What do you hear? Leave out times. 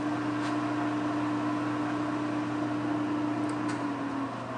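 Kingston HJ-1700 engine lathe running with its spindle in low gear at about 35 RPM.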